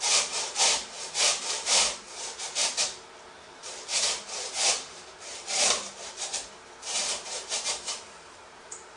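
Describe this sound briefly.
Peeled boiled potato grated on a metal hand grater over a stainless steel bowl.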